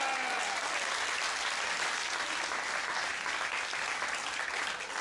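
Audience applauding, the clapping gradually easing off. In the first second the tail of a man's long, drawn-out shout, falling in pitch, fades out under it.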